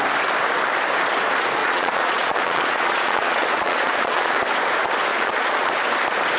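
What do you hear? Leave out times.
Audience applauding, a dense steady clapping that stays loud and unbroken.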